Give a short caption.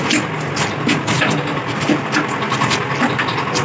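Kitchen knife cutting and peeling a small onion held in the hand.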